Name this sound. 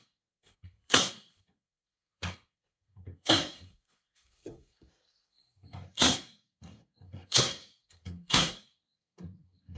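stapler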